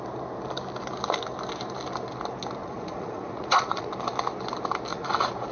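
A Pokémon Breakpoint booster pack's foil wrapper crinkling in the hands and being torn open. The loudest rip comes a little under four seconds in, followed by more light crackling.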